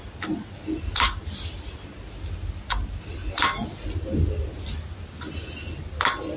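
Small plastic pump bottle of make-up clicking as it is handled and worked with the fingers: three sharp clicks a couple of seconds apart, with fainter ticks between.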